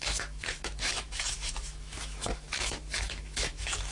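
A deck of oracle cards being shuffled by hand: a run of irregular crisp snaps and rustles as the cards slap together.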